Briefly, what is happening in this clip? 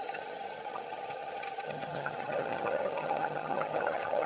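Underwater sound from a scuba dive.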